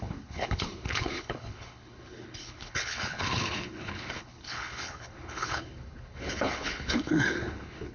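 Handling noise: light scrapes and rubbing as a phone camera is moved around under a utility vehicle's battery tray, with a couple of sharp clicks about a second in.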